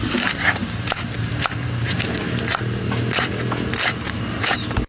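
Chef's knife chopping kaffir lime leaves on a wooden chopping board: about eight sharp knocks of the blade on the wood at an even pace, roughly three every two seconds.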